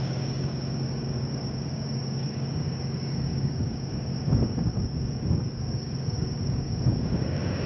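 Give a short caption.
D51 200, a 2-8-2 steam locomotive, running on the line.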